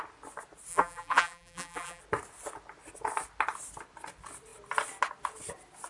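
Soft, dry sand-cement lump crushed by hand and crumbled sand trickling through the fingers: faint, irregular gritty crunches and crackles, a few a second.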